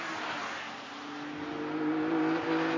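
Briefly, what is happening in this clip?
Sports car engine at high revs passing close on a racetrack.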